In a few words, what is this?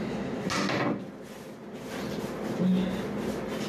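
rubble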